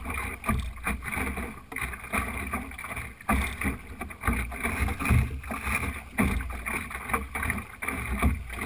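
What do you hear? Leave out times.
Water splashing and slapping irregularly against the hull of an Optimist sailing dinghy under way, with a low wind rumble on the boat-mounted microphone.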